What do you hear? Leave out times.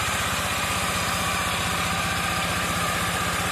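Engine of a two-wheel hand tractor converted into a brush-clearing mower, running steadily at working speed as it is pushed through thick undergrowth. Its note wavers a little with the load.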